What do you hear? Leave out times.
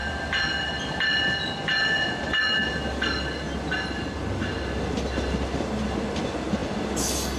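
Long Island Rail Road diesel train rolling through the station.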